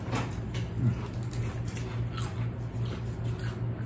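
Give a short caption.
Close-up eating sounds: chewing and lip smacks, and fingers picking at crinkling paper sandwich wrappers, as scattered short clicks over a steady low hum.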